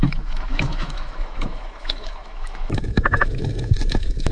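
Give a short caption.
Sea water sloshing and gurgling around a kayak and a diver in the water, with underwater bubbling.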